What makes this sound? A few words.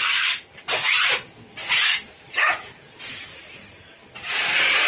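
rustling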